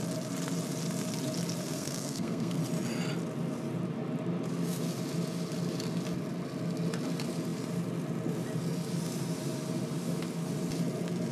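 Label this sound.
frying food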